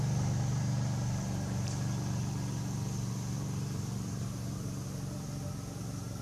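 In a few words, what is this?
vehicle engine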